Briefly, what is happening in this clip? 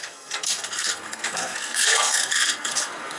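Metal camping-stove gear being handled: a series of light metallic clinks and knocks.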